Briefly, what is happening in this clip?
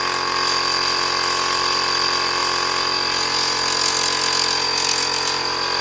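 Battery-powered handheld tyre inflator running continuously, its small piston compressor motor whining steadily as it pushes air through its hose.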